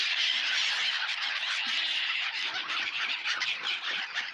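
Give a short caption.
A large flock of gulls squawking and calling over one another: a dense, steady chorus of harsh calls.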